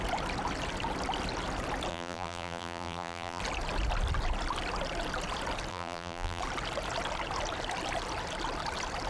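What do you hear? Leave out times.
Running water, a steady trickling, pouring flow. A few brief low rumbles sound under it.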